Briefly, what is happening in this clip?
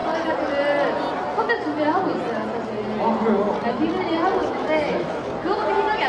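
Chatter of many voices talking at once, steady throughout, with no single voice standing out.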